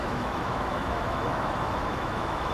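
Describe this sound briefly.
Continuous busy motorway traffic: a steady, unbroken wash of tyre and engine noise.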